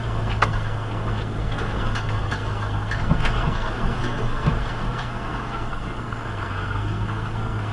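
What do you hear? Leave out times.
Toyota 4x4 SUV crawling slowly over a rocky trail: a steady low engine drone with scattered clinks and rattles as the vehicle bumps over rocks.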